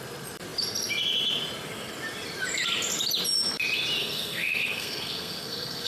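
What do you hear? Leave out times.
Several songbirds singing, with overlapping short chirping phrases from different birds. A few phrases slide down in pitch. A faint steady background hiss runs underneath.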